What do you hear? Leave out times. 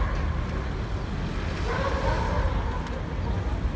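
Town-street ambience: a steady low rumble of traffic.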